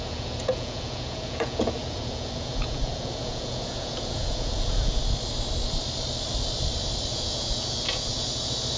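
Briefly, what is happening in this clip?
A few light metallic clicks and clinks of a wrench and a compression-gauge hose fitting being worked at a spark-plug hole on an outboard powerhead. Under them runs a steady high insect drone.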